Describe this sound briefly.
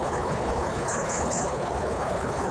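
Steady background hiss with short, very high-pitched chirps that come in quick runs of three or four, a few times.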